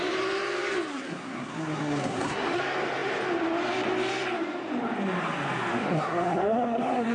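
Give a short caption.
2JZ-swapped car's engine revving up and down over and over as it spins donuts, with tires screeching on concrete.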